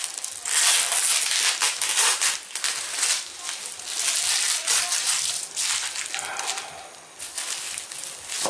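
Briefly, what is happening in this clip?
A clear plastic bag holding oak chips crinkling and rustling as it is handled and opened, with dense crackling and small clicks. The noise goes quieter briefly past the three-quarter mark.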